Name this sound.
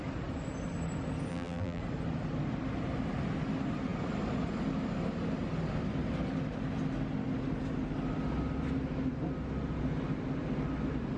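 traffic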